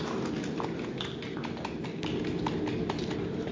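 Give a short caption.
A small group of people clapping by hand.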